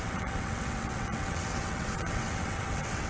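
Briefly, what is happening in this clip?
Fire engine's engine and pump running steadily, a low drone with a steady whine, under the even hiss of foam spraying from a hose nozzle onto a car.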